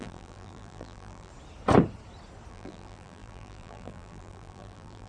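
A car door shut about two seconds in, a single solid thump, over faint outdoor ambience with a few soft clicks.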